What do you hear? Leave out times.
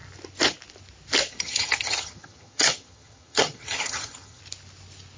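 Hands kneading, stretching and squeezing glossy slime: wet squelches and sharp pops as air pockets in the slime burst, coming irregularly.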